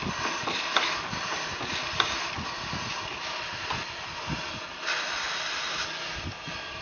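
Steady hiss of steam from a small steam engine's boiler as it raises pressure, with scattered metallic clicks and knocks. The hiss swells for about a second a little past the middle.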